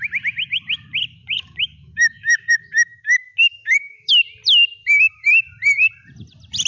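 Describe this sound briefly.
Cucak ijo (green leafbird) singing: bursts of fast, loud whistled notes and chattering trills.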